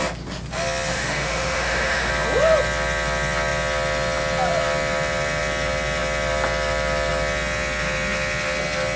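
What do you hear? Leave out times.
Andis Excel 5-speed electric dog clipper running with a steady hum while it trims a Maltese's coat.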